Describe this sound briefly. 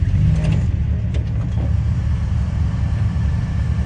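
Jeep Cherokee XJ's engine running low and steady as it crawls slowly down a rutted sandy wash.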